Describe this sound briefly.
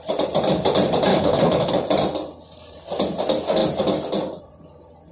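Plastic spatula scraping and tapping rapidly against a wok as noodles are tossed and stirred, over the sizzle of the hot pan.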